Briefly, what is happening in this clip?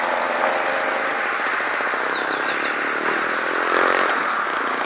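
Steady outdoor vehicle noise, car engines running.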